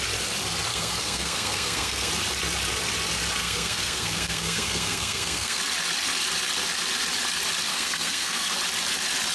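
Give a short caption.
Bath water hissing and fizzing as a bath bomb dissolves.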